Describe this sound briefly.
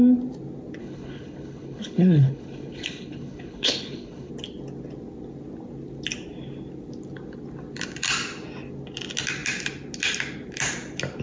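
Mukbang eating sounds from a seafood boil: shellfish shells cracked and picked apart by hand, with wet chewing and lip smacking.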